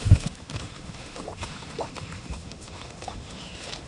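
A spinning-rod cast from the shore: a couple of low bumps of handling as the rod swings through at the start, then faint water sounds with scattered small ticks from the reel and line.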